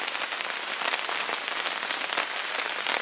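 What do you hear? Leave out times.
Steady rain falling: a dense, even hiss made of many individual drops striking surfaces.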